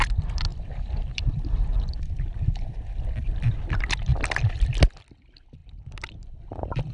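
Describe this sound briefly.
Underwater sound picked up by a camera in its housing: a steady low rumble of moving water with scattered sharp clicks and knocks.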